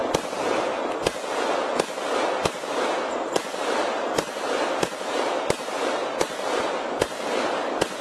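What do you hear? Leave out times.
Glock 21 Gen 4 .45 ACP pistol firing 230-grain factory rounds.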